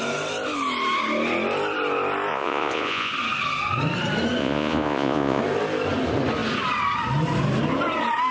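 A car doing donuts: its tyres squeal continuously with a wavering pitch while the engine revs rise and fall several times.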